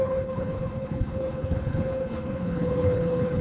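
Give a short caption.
Outdoor tornado warning siren holding one steady tone that grows louder and softer, over a low rumbling noise.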